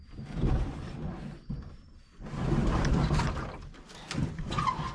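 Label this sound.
canoe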